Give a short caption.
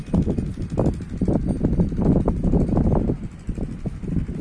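Wind buffeting the microphone: a loud, uneven low rumble that rises and falls in gusts.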